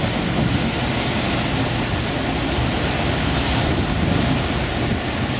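Steady wind noise on the microphone over the rush of river water, recorded from a moving cruise ship.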